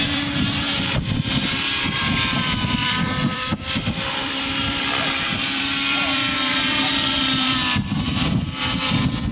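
Radio-controlled model helicopter flying overhead, its engine and rotor whine rising and falling in pitch as it manoeuvres, over a steady low rumble.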